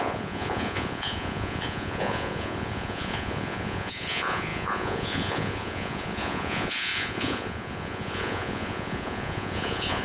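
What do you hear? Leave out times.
Restaurant background with dishes clinking and several short noisy bursts.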